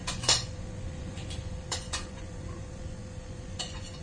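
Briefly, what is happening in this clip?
A utensil clinking against a pressure cooker pot and a bowl as cooked chicken pieces are lifted out: about ten sharp, irregular clinks.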